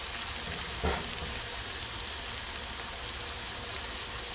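Sliced carrots, green onion and bean sprouts sizzling steadily in hot oil and butter in a wok over high heat, with one knock about a second in.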